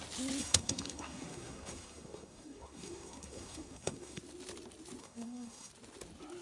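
Domestic pigeons cooing over and over, with a sharp knock about half a second in and a lighter one later.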